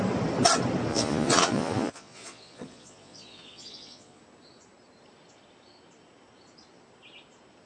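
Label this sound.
metal parts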